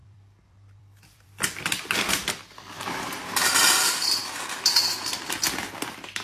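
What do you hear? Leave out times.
Dry kibble poured from a bag into a stainless steel dog bowl, a dense rattling clatter.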